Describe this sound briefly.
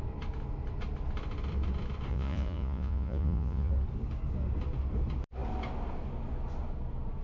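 Passenger train running on the rails, heard from inside the carriage: a steady, deep rumble of the wheels and car body.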